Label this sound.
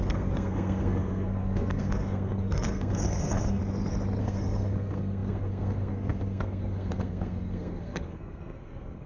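car engine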